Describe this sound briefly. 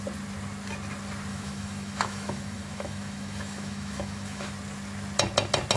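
Lentils, diced potatoes and tomato paste sizzling as they fry in an aluminium pot while a spoon stirs them.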